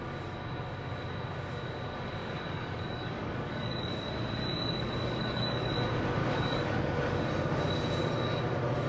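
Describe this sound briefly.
Streamliner diesel locomotives hauling a freight train up the grade.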